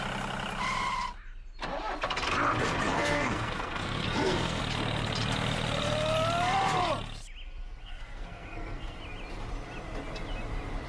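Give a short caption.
A tractor engine running steadily.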